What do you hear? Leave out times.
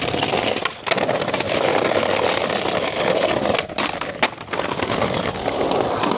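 Skateboard wheels rolling on pavement, broken by a dozen or so sharp clacks of the board popping and landing.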